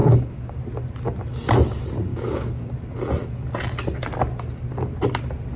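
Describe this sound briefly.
Eating sounds: a person chewing and slurping noodles, with several short wet smacks and clicks scattered through, over a low steady hum.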